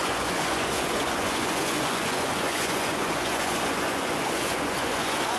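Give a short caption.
Continuous splashing and churning of pond water around an elephant being bathed, a steady wash of water noise.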